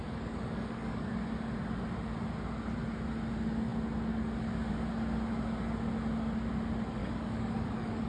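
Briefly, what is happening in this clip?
Diesel engine of a Pierce Quantum fire engine running steadily while it drives the fire pump, a continuous rumble with a steady hum.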